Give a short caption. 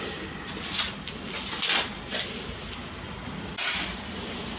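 Rust-Oleum Turbo aerosol spray-paint can spraying.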